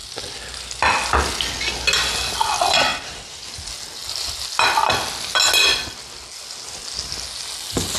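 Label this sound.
frying fish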